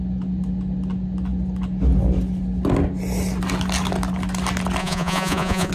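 Packaging being handled and unwrapped: a few faint clicks, a thump and a sharp knock about three seconds in, then plastic packaging crinkling and rustling with many small clicks.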